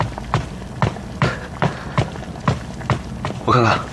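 Footsteps walking at a steady pace, about eight steps at roughly two a second, coming up to the table, with a man's short remark near the end.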